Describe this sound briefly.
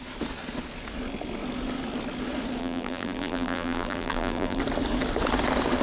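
Mountain bike riding down a dirt trail.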